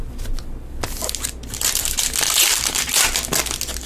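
Foil trading-card pack wrapper crinkling and tearing as it is opened by hand, busiest from about two to three and a half seconds in, after a single sharp click at the start.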